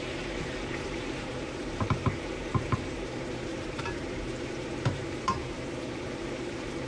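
Pork adobo cooking in a pan as its soy-sauce and water liquid reduces: a steady hiss of simmering, broken by six sharp clinks against the pan in pairs.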